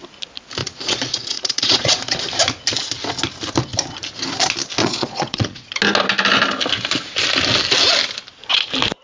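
Scissors snipping and plastic wrapping crinkling and tearing as a box is cut open: a busy, irregular run of sharp clicks and rustles, breaking off briefly near the end.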